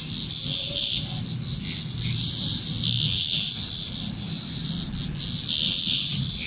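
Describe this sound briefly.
A chorus of frogs calling in short, rapidly pulsed bursts, one after another, with a steady high-pitched insect trill behind.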